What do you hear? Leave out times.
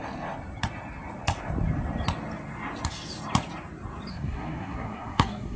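Basketball bouncing on an outdoor hard court: sharp slaps at uneven intervals, about eight in all, over a steady low rumble.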